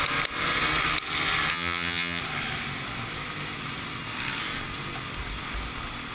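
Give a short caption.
Yamaha WR450F's four-stroke single-cylinder engine racing on a dirt speedway track, heard close up from the bike, its pitch rising and falling as the rider works the throttle. Other dirt bikes run close by.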